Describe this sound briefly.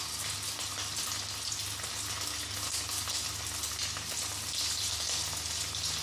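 Coated prawns deep-frying in hot oil in a wok: a dense sizzle full of sharp pops and crackles.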